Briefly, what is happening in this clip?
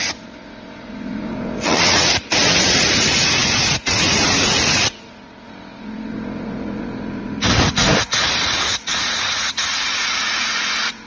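Compressed air blown from a brass-tipped blow gun through the jets and passages of a Honda CRF450R carburetor to clean it.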